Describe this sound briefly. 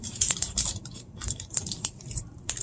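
Plastic candy-bar wrapper on a Mr. Beast chocolate bar crinkling and crackling in the hands as it is worked open, with irregular rustles and small sharp clicks.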